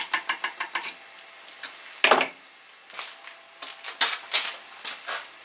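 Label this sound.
oil quench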